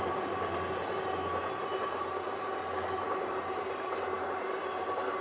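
Freight train cars rolling past: a steady rumble of wheels on rails with a low drone underneath and a faint steady whine over it.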